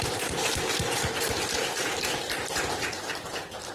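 Applause: many hands clapping, the separate claps distinct, thinning out and fading away toward the end.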